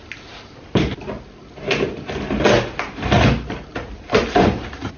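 A cardboard printer box being handled and opened: a knock about half a second in as it is set down, then a run of cardboard scrapes, rustles and knocks as the flaps are pulled open.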